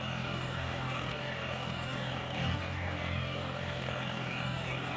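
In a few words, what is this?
engine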